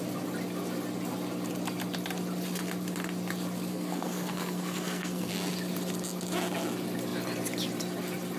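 Pages of a glossy travel guidebook being handled and turned by hand: soft paper rustles and small taps scattered from about two seconds in, over a faint steady low hum.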